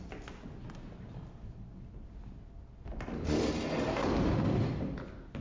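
Light footsteps on a wooden stage floor, then a metal-legged stacking chair dragged and set down on the boards, a loud scrape lasting about a second and a half from about three and a half seconds in.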